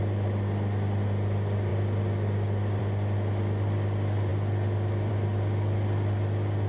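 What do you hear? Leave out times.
Jabiru light aircraft's engine and propeller running steadily at full takeoff power, heard from inside the cockpit, through the takeoff roll and into the climb.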